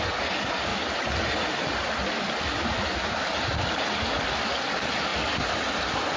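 Stream water rushing steadily, with a few soft low thumps.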